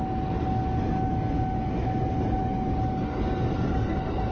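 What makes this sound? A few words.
train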